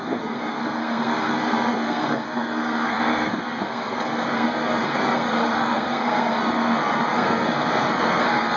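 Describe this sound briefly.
Fire engine running steadily while it pumps water to a hose line, a constant low engine hum under a rushing hiss.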